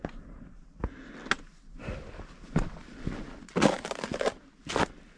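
A hiker's footsteps climbing a mountain trail: uneven crunching steps, louder and more frequent in the second half.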